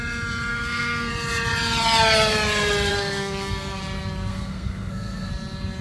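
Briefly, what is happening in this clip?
O.S. .46 two-stroke glow engine of a radio-controlled model airplane droning in flight.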